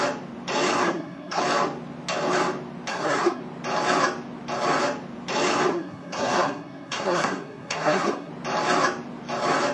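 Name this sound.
file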